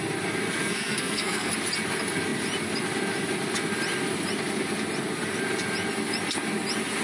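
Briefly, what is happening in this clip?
John Deere 3520 sugar cane harvester running steadily under load while cutting cane, heard from its cab: a constant engine and machinery drone with many small ticks scattered over it.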